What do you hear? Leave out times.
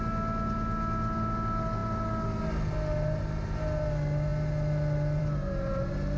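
Kubota B2650 compact tractor's diesel engine running steadily at working speed.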